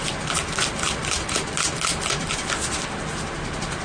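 A deck of oracle cards being shuffled by hand: a quick run of light card slaps and clicks for about three seconds, then quieter.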